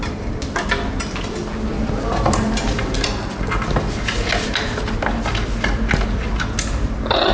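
Macaws feeding on seeds and nuts: scattered sharp clicks and crunches of beaks cracking shells and knocking the wooden table, then one short, loud, rough macaw squawk near the end.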